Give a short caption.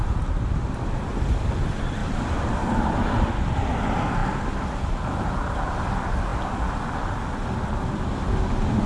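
Wind buffeting the microphone over a steady rumble of road traffic from the highway bridge alongside.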